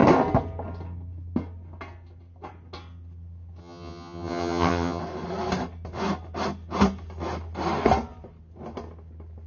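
A wooden post rubbing, scraping and knocking against a stainless steel bowl and plywood board as it is worked into place by hand. A sharp knock comes just under half a second in, a longer scrape about three and a half to five and a half seconds in, then several short knocks and scrapes.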